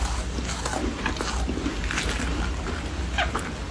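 A bar of frozen foam ice being worked out of a soft silicone mold, close-miked: scattered small clicks and short, falling squeaks.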